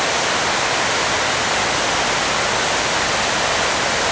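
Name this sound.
background noise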